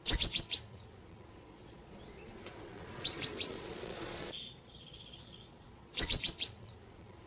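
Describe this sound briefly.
Siri-siri songbird calling.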